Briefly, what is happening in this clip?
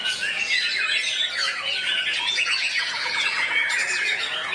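Several white-rumped shamas singing at once: a dense, unbroken tangle of quick overlapping whistles and chirping notes.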